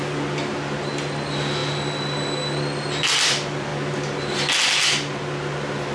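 Cordless impact wrench running in two short bursts, snugging up the connecting rod cap nuts on a freshly machined Ford 302 V8's crankshaft, over a steady low hum.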